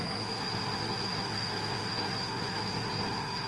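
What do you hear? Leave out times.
Engines of small cage-wheeled tractors running steadily under load as they drag levelling boards through a flooded rice paddy.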